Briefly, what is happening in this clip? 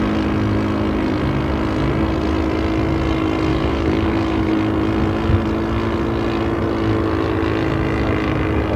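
Engine and propeller of a 1:5 scale SAI KZ II model airplane running in flight.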